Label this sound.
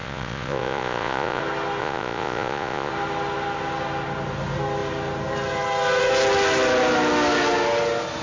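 freight train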